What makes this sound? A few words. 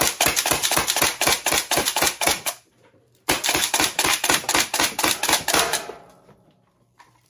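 Nerf blaster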